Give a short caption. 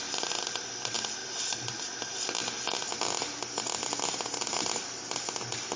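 MIG welding arc crackling and spitting irregularly as a practice bead is run on thin sheet steel.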